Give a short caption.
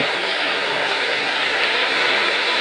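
Steady rushing noise of sea waves and wind.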